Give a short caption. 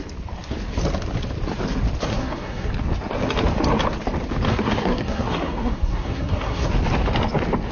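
Mountain bike running down a dirt trail: constant wind rumble on the microphone, with tyre noise and a steady stream of knocks and rattles from bumps.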